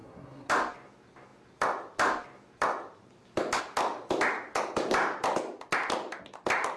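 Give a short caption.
A slow clap by a small group of men.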